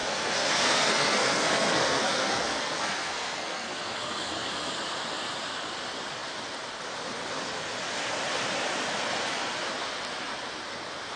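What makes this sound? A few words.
ocean waves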